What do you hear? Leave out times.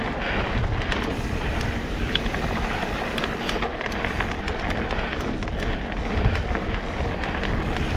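Mountain bike rolling fast down a dirt trail: a steady crackle and rattle of tyres over loose ground and the bike's frame, with a low rumble and scattered small knocks.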